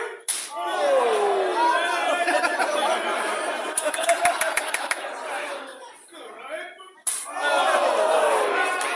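Two loud slapping strikes land in a pro-wrestling strike exchange, one about half a second in and another about three-quarters of the way through. Each is answered at once by the crowd yelling in reaction.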